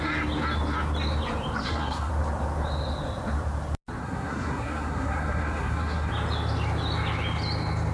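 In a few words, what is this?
duck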